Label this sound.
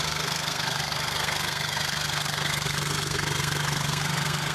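diesel engine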